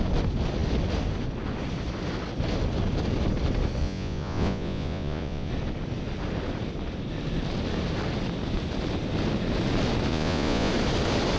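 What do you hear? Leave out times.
Wind buffeting the camera's microphone, mixed with skis scraping over packed snow, in a rushing noise that swells and eases with the turns of a downhill ski run.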